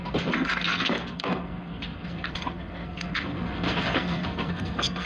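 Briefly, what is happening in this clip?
Scattered knocks and clicks of handling a plastic bucket and fittings, over a steady low hum.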